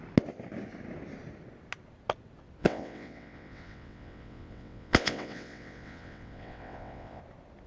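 Shotgun shots around a dove field: about seven sharp cracks, some nearer and some farther off, several trailing a short rolling echo. The loudest is a quick pair about five seconds in.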